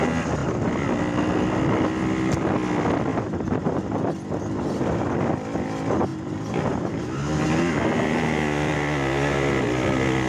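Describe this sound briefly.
Motorcycle engine running under way, its pitch rising and falling as the throttle opens and closes.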